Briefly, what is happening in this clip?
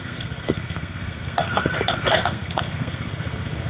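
Metal kitchen utensils, a wire frying strainer among them, knocking and clinking against a steel kadai.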